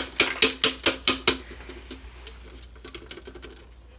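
A quick series of sharp taps or knocks, about five a second, each with a short ring, lasting about a second and a half, then fainter scattered clicks.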